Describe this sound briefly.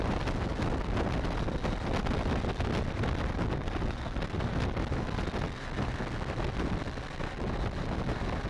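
Heavy wind rush on the microphone over a motorcycle's inline-four engine running at road speed.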